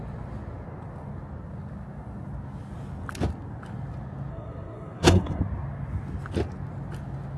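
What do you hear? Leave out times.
Several sharp clicks and knocks as the front door of a 2024 Lexus RX350h is unlatched and swung open; the loudest comes late, just before the door opens. A steady low hum runs underneath.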